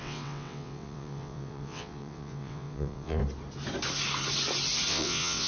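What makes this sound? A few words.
wiping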